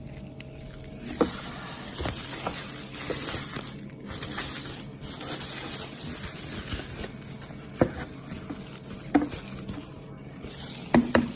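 Plastic bubble wrap rustling and crinkling as a cordless-vacuum battery is unwrapped by hand, with a few sharp knocks in the second half.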